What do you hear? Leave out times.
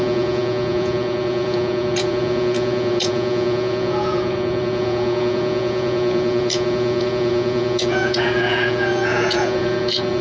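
A steady electrical hum.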